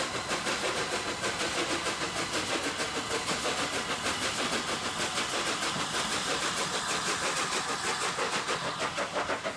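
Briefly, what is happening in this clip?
Steam locomotive 60103 Flying Scotsman, a three-cylinder Gresley A3 Pacific, passing with its exhaust beating rapidly and growing louder.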